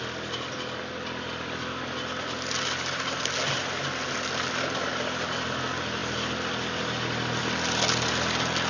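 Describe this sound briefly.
Kioti CK2610 compact tractor's three-cylinder diesel engine running as the tractor drives closer, growing louder.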